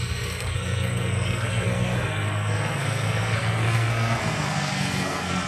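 A motor vehicle's engine running steadily, with a low hum and a wide hiss above it; its pitch shifts about four seconds in.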